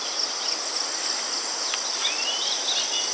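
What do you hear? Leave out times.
A steady, shrill insect chorus that never lets up, with many short bird chirps scattered through it over a soft even hiss.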